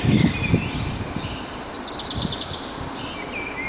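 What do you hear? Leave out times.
Several songbirds singing and calling in an early-morning chorus: overlapping chirps and whistles.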